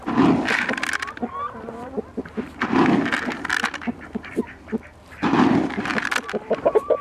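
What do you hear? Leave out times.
Ducks and chickens calling.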